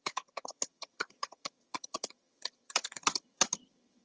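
Computer keyboard typing: a quick, irregular run of keystrokes, with a denser flurry about three seconds in.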